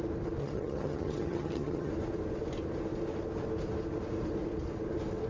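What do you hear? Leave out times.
Nanbu Jūkan Railway diesel railbus running steadily along the line, heard from inside the cabin: an even engine and running drone with a steady two-note hum.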